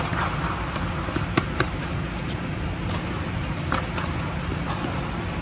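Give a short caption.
Tennis rally.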